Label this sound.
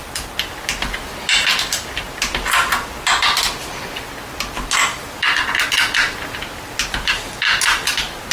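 torque wrench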